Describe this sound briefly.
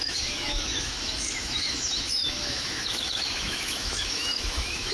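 Several wild birds chirping and singing over a steady background hiss, with short calls and quick trills scattered throughout.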